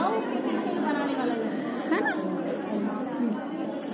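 Indistinct chatter of a group of girls talking at once, no single voice standing out, at a steady moderate level.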